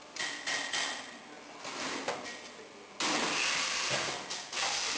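Factory machinery striking metal again and again, with a steady machine hum underneath; the clatter gets louder about three seconds in.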